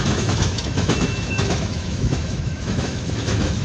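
Empty CSX coal hopper cars rolling past, their steel wheels rumbling steadily and clacking over the rails.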